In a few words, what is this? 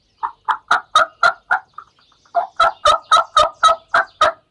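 turkey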